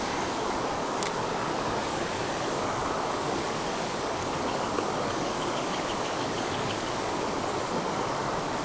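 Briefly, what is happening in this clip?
Shallow creek water rushing steadily over a riffle.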